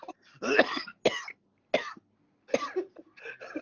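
A man coughing repeatedly, about six short coughs in a row.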